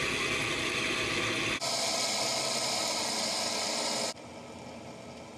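Fidget spinner spinning flat on a tabletop, its ball bearing giving a steady whir; the sound shifts abruptly about one and a half seconds in and drops to a much fainter hum a couple of seconds before the end.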